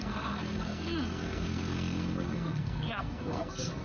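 Voices of people at an outdoor eating area, with a short higher-pitched voice about three seconds in, over a steady low drone.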